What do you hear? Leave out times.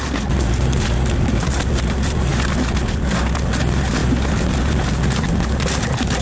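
Forestry mulcher head on a Kubota KX040-4 mini excavator shredding briars and brush: a steady, dense grinding full of crackling as wood is chipped, over the low hum of the excavator's engine.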